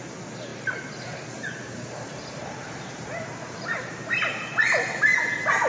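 A dog barking: a single bark about a second in, then a quick run of louder barks in the last two seconds.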